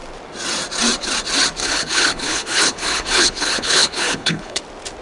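A 24-inch bow saw cutting through a green log with quick, even push-and-pull strokes, about three a second; the cut goes easily. The sawing stops about four and a half seconds in, followed by a few sharp clicks.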